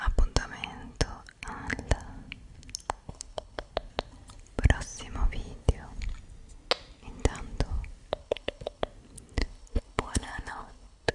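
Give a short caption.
Close-miked ASMR whispering into the microphone, broken up by many sharp wet mouth and tongue clicks.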